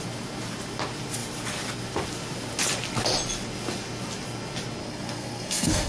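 A few scattered soft knocks and rustles of handling and movement over quiet room tone, the loudest about three seconds in and again about five and a half seconds in.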